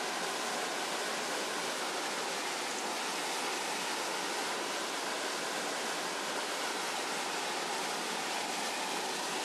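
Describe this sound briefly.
Steady rushing of water pouring through the openings under a canal bridge, a constant hiss with no pauses or changes in level.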